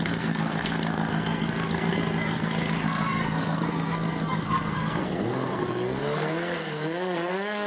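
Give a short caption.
Portable fire-pump engine running steadily.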